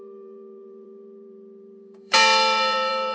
Rue de l'Abbaye, Belhomert-Guéhouville, France - Belhomert - Église St-Jean
Belhomert (Eure-et-Loir)
Église St-Jean
Le Glas (sur 2 cloches)
France métropolitaine, France, 12 November 2019, 10:00